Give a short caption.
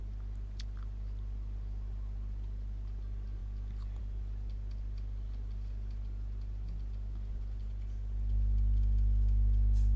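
A steady low hum with faint scattered clicks over it.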